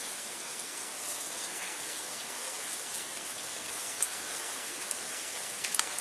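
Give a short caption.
A steady, even hiss with a faint crackle and a couple of soft clicks.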